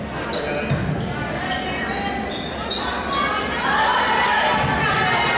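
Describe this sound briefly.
Volleyball rally in a large gym: the ball struck again and again with sharp smacks, players and spectators shouting in the hall.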